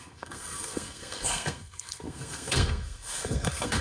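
Jeep rear seat being handled and its back set upright: soft rustling and a few small clicks, then two heavy clunks, one about two-thirds of the way in and one near the end.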